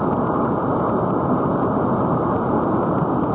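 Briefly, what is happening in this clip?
River rapids rushing steadily, an even wash of water noise.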